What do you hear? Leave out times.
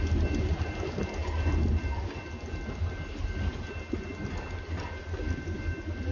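Freight train rolling through a grade crossing.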